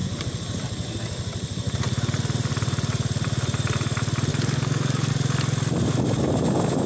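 Small motorcycle engine running steadily while riding along a dirt road, picking up a little about two seconds in, with a rougher, noisier patch near the end.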